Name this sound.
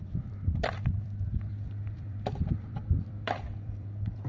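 shovel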